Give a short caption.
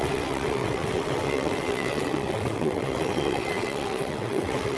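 Enclosed autorack freight cars rolling past at close range: a loud, steady rumble of steel wheels on rail, with short high-pitched wheel squeals several times.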